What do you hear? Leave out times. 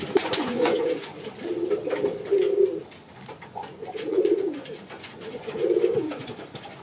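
Dutch Thief Pouter pigeons cooing over and over in low rolling coos, with a few brief sharp rustles between them.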